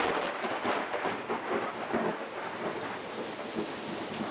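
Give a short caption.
Steady rain with thunder.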